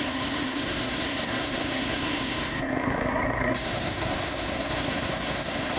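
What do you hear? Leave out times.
Small-cup PointZero gravity-fed airbrush spraying paint, a steady hiss of air over a steady hum.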